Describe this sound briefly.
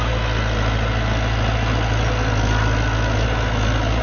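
Heavy earthmoving machine's diesel engine running steadily, with a deep, even drone throughout.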